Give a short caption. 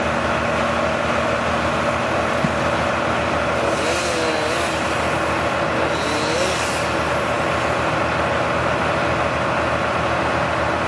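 Bucket truck's engine running steadily, its pitch rising and falling several times, with a few brief noisy bursts over it.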